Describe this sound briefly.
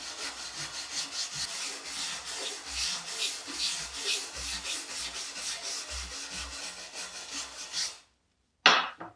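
A hand-held brush scrubbing back and forth along a steel hand saw blade in quick, scratchy strokes, working loosened rust and black residue off the metal after a rust-removal bath.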